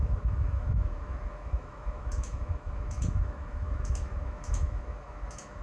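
Light clicking: a handful of quick double clicks, spaced roughly half a second to a second apart, starting about two seconds in, over a low uneven rumble.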